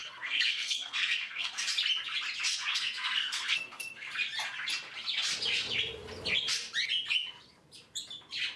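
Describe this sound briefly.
Small pet parakeets chirping and chattering, many quick high calls overlapping.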